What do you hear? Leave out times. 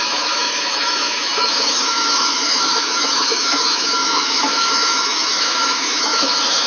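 Handheld hair dryer with a comb attachment running steadily: an even rush of blown air with a faint high whine through it.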